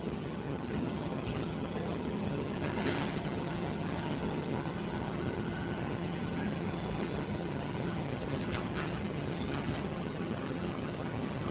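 Steady low machine hum from refrigerated display cases, their compressor and fans running, with a few faint clicks.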